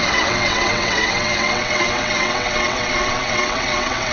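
Power drill spinning an RCBS three-way cutter head on a Hornady case trimmer, a steady motor whine as it trims, deburrs and chamfers the neck of a 7.62x39 brass case being cut down for 6.5 Grendel.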